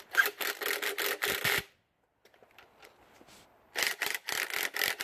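Cordless impact driver hammering a bolt tight, in two bursts of about two seconds with a pause between.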